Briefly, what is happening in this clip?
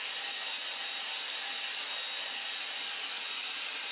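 Hand-held hair dryer running steadily over a wet watercolour wash to dry it: a loud, even rush of air with a steady whine.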